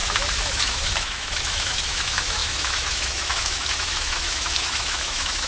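Escalator running: a steady low hum and hiss with many small scattered clicks.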